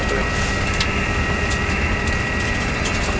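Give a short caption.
Steady machinery drone inside a ship's wheelhouse in a storm.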